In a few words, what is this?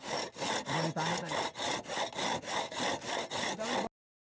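hand saw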